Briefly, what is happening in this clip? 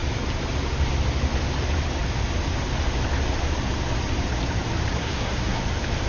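Steady rush of a small creek's water running over rocks, with a constant low rumble underneath.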